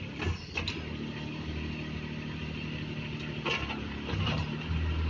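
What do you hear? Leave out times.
Kubota D722 three-cylinder diesel on a small mini excavator running steadily while the boom, arm and swing are worked.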